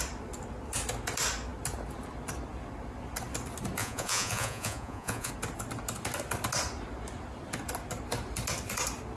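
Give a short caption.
Typing on an HP laptop keyboard: irregular key clicks in short runs with brief pauses between them.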